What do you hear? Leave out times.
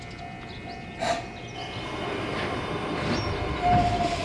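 JR 105 series electric train starting away from a station platform.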